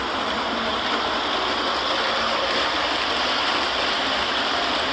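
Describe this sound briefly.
Model train running on the layout's track.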